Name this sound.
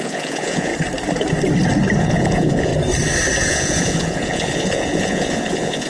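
scuba regulator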